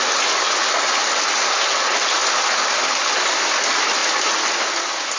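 Steady rain falling, an even hiss of many drops with a few sharper drip ticks, fading away near the end.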